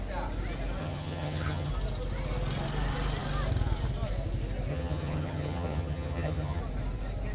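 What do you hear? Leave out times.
An engine running steadily close by, a low pulsing rumble under people talking in a crowd.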